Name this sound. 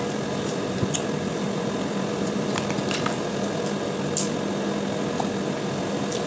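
crab shell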